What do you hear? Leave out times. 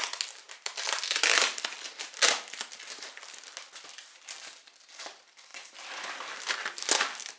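Plastic mailer bag and foam packing sheet being crinkled and pulled open by hand: continuous rustling.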